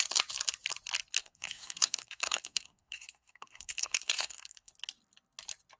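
Cellophane wrapper of a trading-card cello pack crinkling and crackling as it is torn open by hand, a fast irregular crackle that thins out near the end. Opening it without scissors is a struggle.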